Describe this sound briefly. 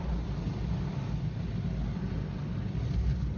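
Automatic car wash machinery working over the car, heard from inside the cabin: a steady loud wash of noise over a low rumble.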